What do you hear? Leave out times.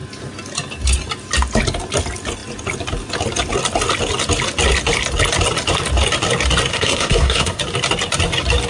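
Wire whisk beating thin rice-flour and coconut-cream batter in a glass bowl: wet sloshing with quick clicks of the wires against the bowl.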